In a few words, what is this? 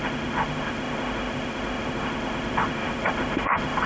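handling noise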